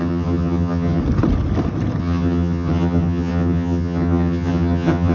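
Hard plastic wheels of a toy ride-on car rolling and rattling over rough asphalt as it is pushed along, a continuous clattering rumble that stops abruptly near the end.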